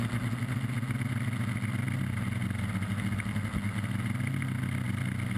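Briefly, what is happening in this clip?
Multirotor tricopter's three electric motors and propellers buzzing, heard from a camera mounted on the craft.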